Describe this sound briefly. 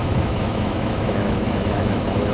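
Steady low mechanical drone, like a diesel engine or large machine running.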